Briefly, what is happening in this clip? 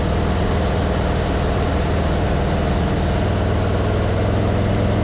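Vehicle engine running under way, its pitch rising and falling as it speeds up and slows, over a steady rush of wind and road noise.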